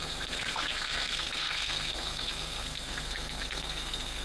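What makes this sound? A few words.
lion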